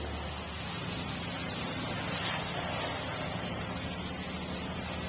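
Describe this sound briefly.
Car-wash equipment running: a pump's steady low drone and water spraying in the wash bay.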